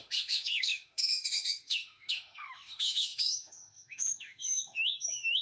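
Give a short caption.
Oriental magpie-robins singing.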